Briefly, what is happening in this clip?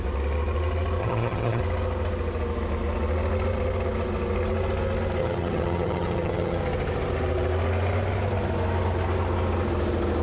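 Praga V3S trial truck's engine working through an off-road section, its revs rising and falling.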